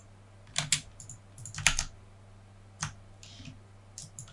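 Scattered clicks of a computer keyboard and mouse: a handful of separate keystrokes and clicks about a second apart, with a short cluster near the end, over a faint low hum.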